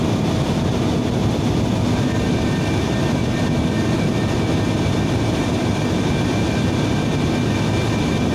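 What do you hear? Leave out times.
Steady, loud machinery drone of a power station's turbine hall, a dense unbroken noise with faint steady tones in it.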